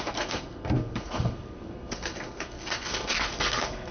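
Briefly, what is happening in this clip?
Trading card packs being torn open and the cards handled.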